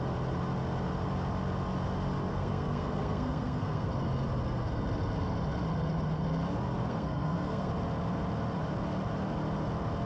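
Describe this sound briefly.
Dirt sportsman modified race car's V8 engine running at racing speed, heard loud from inside the car.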